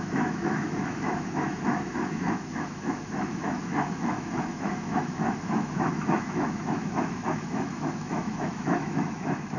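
Steam locomotive pulling away, its exhaust chuffing in a quick, even beat of about four a second, fading out near the end.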